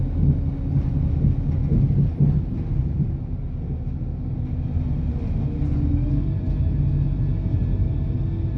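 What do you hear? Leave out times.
Engine drone and tyre rumble of a moving road vehicle, heard from inside.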